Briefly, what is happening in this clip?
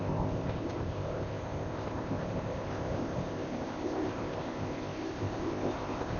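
Outboard jet motor pushing a jet sled through shallow river water: a steady engine hum under the rush of water and spray along the hull.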